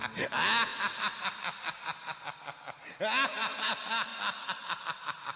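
A cackling laugh: a rapid, even run of "ha-ha" pulses with two louder bursts that swoop up and down in pitch, about half a second and three seconds in, the pulses fading toward the end.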